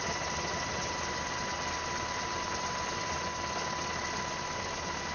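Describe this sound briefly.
Steady, unchanging engine noise heard inside the aircraft filming from above, with a constant high whine.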